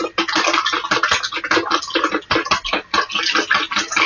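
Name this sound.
whisk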